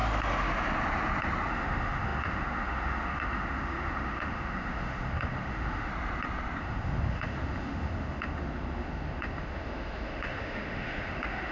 Kijkduin, Laan van Meerdervoort, red light on a huge boulevard.
Den Haag, Netherlands, 30 March, 11:30